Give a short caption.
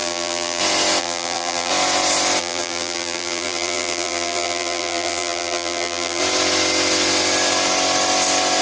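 Air compressor running with a steady hum under the hiss of a gravity-feed spray gun spraying wood polish.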